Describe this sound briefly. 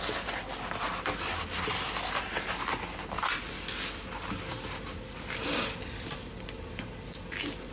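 Rolled diamond-painting canvas being unrolled and pressed flat by hand on a table.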